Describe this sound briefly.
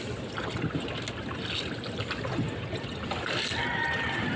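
Water trickling and sloshing around the hull of a small paddled boat, with the soft splash of a paddle stroke now and then.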